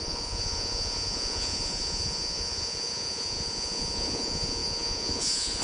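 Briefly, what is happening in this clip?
DPP-550 plastic thermoforming machine running, with a steady high whine over its mechanical noise. Short hisses come several times, in twos and threes, as the pneumatic forming station cycles.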